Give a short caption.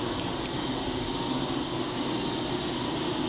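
FMC bench brake lathe running, its twin cutting tips taking a slow fine finishing cut across both faces of a brake rotor.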